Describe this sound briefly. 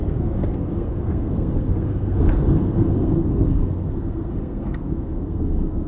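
Steady low rumble of street traffic.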